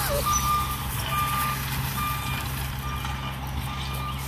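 Vehicle reversing alarm beeping steadily, about five short single-pitch beeps a little under a second apart, over a low steady hum.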